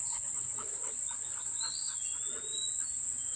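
A steady, high-pitched insect chorus, with a single whistled bird call that dips and then slides back up about one and a half seconds in.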